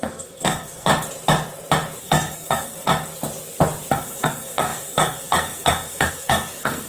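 Steel jhara (perforated ladle) knocking in a steady rhythm of sharp metallic taps, about two or three a second, starting about half a second in, as boondi batter is worked through its holes into hot ghee.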